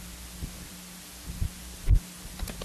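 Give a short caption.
Dull, irregular low thumps of metal tooling and the workpiece being handled at a milling-machine vise, over a faint steady hum.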